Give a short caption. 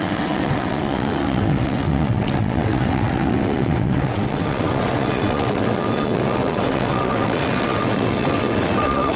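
Jet engine noise of airliners.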